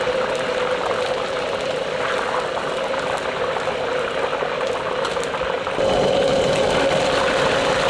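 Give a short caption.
Battered chicken pieces deep-frying in a wok of hot oil, a steady sizzle and bubbling over a constant low roar.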